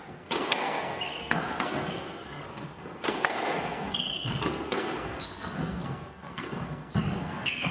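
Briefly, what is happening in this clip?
Squash rally: the ball cracking off rackets and the court walls in quick, uneven succession, echoing in the enclosed court, with sneakers squeaking on the wooden floor between strokes.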